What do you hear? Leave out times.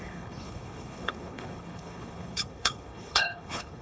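Kitchen knife scraping chopped chilli and spring onion off a wooden chopping board into a ceramic mixing bowl.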